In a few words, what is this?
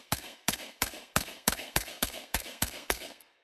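rifle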